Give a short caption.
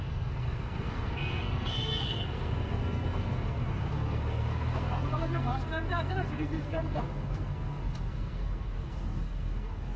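City street traffic: engines running in a steady rumble.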